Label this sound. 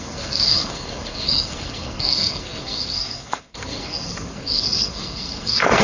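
rocks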